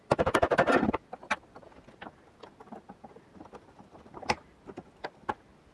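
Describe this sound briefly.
Hand tools working on a rusty old iron padlock in a bench vise.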